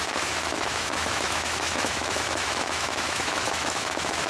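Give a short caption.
Steady rain, many close drops striking a surface in a dense, even patter.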